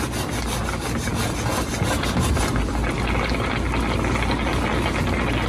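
Water boiling in a stainless steel skillet of shrimp: a steady bubbling hiss made of many small crackles.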